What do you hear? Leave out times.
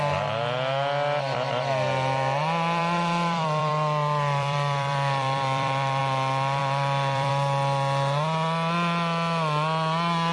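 Two-stroke chainsaw cutting into a sonokeling (Indonesian rosewood) log, its engine pitch sagging and recovering again and again as the bar bites and eases under load.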